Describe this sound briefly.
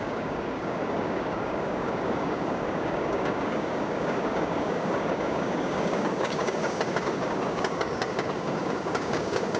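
New York City Subway 1 train of R62A cars passing on elevated steel track, wheels clattering over the rail joints in a dense run of clicks.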